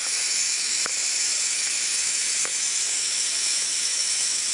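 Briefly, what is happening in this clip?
Rattlesnake's tail rattle buzzing continuously: a steady, high, hissing buzz, the defensive warning of a snake that is being disturbed at close range. A few sharp clicks sound over it.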